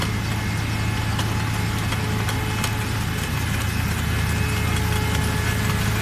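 Dewulf carrot harvester's engine and working machinery running steadily with a loud low drone, with faint scattered clicks and rattles.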